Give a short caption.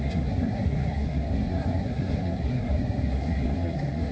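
Steady low rumble of a Boeing 737-800's CFM56-7B turbofan engines idling, heard inside the passenger cabin.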